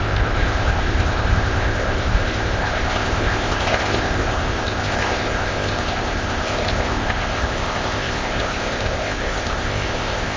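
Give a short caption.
Stream water flowing steadily, an even rushing with no breaks.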